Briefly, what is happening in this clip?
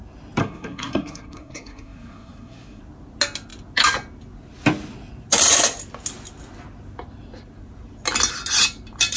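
Metal canning lids and screw bands clinking and tapping against the rims of glass quart jars of broth as they are set on and screwed down.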